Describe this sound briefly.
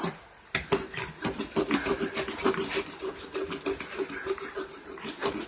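Wire brush scrubbing rapidly back and forth over a wooden surface, scraping away polyurethane finish that comes off in flakes.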